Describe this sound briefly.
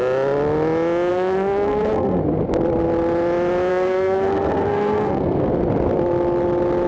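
Kawasaki Z800's inline-four engine pulling hard through the gears. Its pitch rises.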